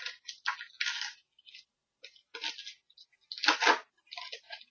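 A trading-card pack wrapper being torn open and crinkled, a series of irregular short rustles and crackles, loudest about three and a half seconds in.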